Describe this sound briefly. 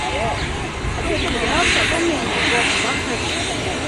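Embraer Legacy 500 business jet taxiing on its twin Honeywell HTF7500E turbofans at idle power: a steady jet whine over a broad rumble.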